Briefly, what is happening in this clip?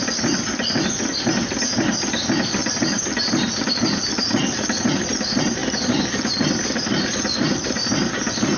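22-horsepower Pakistani 'Kala' desi diesel oil engine running steadily, its heavy flywheel turning, with an even, rapid beat of firing strokes. A dense high-pitched chatter runs over it throughout.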